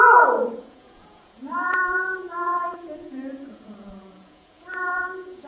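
A voice singing unaccompanied in long held notes with short breaks between them. It opens with a loud swoop that slides down in pitch.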